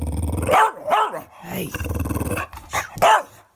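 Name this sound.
dog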